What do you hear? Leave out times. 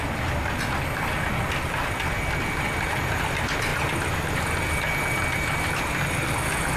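Model railroad train running past: faint whir of the locomotive motors with small irregular clicks of wheels over the track, slowly getting louder as the train nears.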